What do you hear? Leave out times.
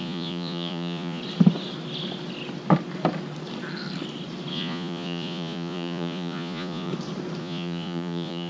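Many short, high chirps from small creatures, repeating throughout over a faint low steady hum.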